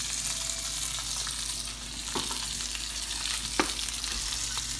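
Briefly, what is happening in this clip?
Burger grease frying in an electric skillet: a steady sizzling hiss, with a few short knocks and clicks.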